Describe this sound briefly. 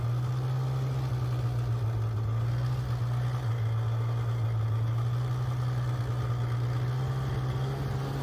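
Snowmobile engine running at low speed, a steady low drone whose pitch rises and falls slightly with the throttle.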